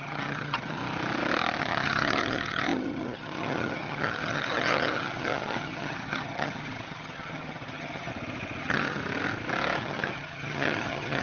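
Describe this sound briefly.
Single-cylinder engine of an SWM 300 enduro motorcycle, heard from on the bike, with the revs rising and falling as the throttle is worked over rough dirt trail.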